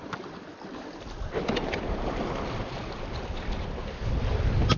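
Sea waves washing against a rocky shore, with wind buffeting the microphone. The surge swells about a second in and is loudest near the end, with a few sharp clicks, the sharpest just before the end.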